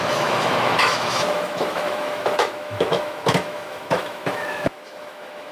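Kitchen handling sounds: a series of about seven sharp clicks and knocks as things on the counter are handled. They come after a steady hiss that fades out in the first second and a half.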